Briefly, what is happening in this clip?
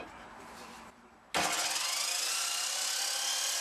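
Abrasive chop saw cutting steel stock.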